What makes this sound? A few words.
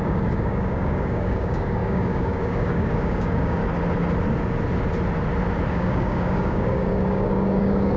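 truck engine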